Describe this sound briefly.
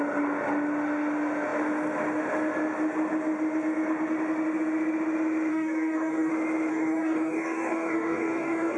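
Boeing 777-200 airliner's turbofan engines running as it taxis: a steady whine with its pitch creeping slightly upward, over a broad rush of engine noise.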